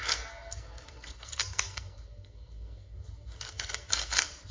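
Plastic 3x3 puzzle cube being scrambled by hand: scattered faint clicks of its layers turning, a few close together near the end, over a low steady hum.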